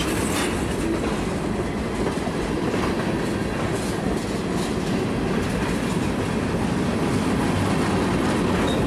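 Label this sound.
freight train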